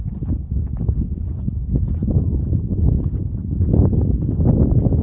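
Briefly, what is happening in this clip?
Running footsteps coming down wooden railway ties in quick, irregular thuds.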